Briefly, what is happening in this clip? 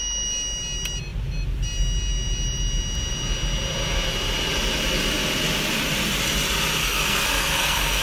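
Automatic car wash heard from inside the car: a steady low rumble.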